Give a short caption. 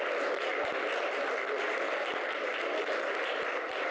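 Audience applauding.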